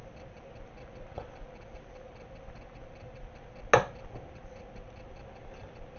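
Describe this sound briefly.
A clock ticking steadily, with a few sharp knocks of a utensil against a glass bowl while cream is spread in it.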